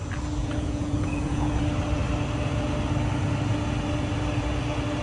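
A car's engine running steadily with a low rumble and a held hum, growing slightly louder about two seconds in.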